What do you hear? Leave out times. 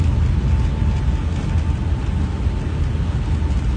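Airliner cabin noise in flight: a loud, steady low rumble of engines and airflow heard from a window seat, with a faint steady whine above it.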